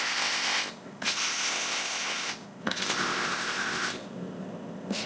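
Wire-feed (MIG) welder laying tack welds: three bursts of steady crackling hiss, each a second or so long with short gaps between, over a low steady hum. The hum stops near the end, followed by a few light knocks.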